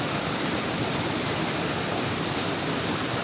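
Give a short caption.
Small waterfall pouring and splashing over rock slabs close by: a steady, loud rush of falling water and spray.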